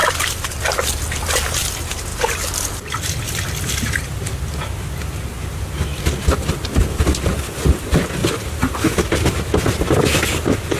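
Bare feet scuffing and thudding on packed earth as people walk and climb down dug earth steps: scattered light scrapes and taps at first, then a busier run of steps with a few heavier thumps in the second half.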